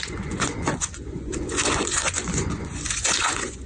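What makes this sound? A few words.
plastic wrap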